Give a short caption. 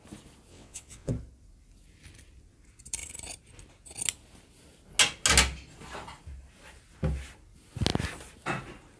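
Tailoring scissors cutting blouse fabric and cloth being handled on a table: a few short, separate snips and rustles with pauses between.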